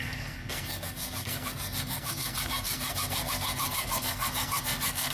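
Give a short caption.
A thin saw blade worked back and forth by hand, cutting through a small-diameter grey PVC drain pipe.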